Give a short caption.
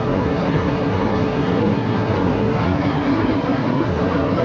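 Steady in-flight drone of a Pipistrel Virus SW light aircraft, engine and propeller with rushing airflow, unchanging in level and pitch.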